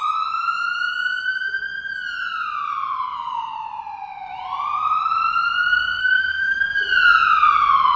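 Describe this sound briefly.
Distant ambulance siren on a slow wail.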